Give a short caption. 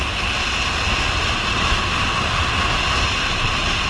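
Yamaha MT-09 motorcycle at road speed: steady wind rushing over the on-board camera with the bike's three-cylinder engine running underneath.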